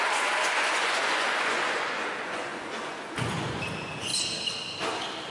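Hall crowd noise fading, then a table tennis rally: the celluloid-type ball clicking sharply off the bats and table, roughly one hit a second.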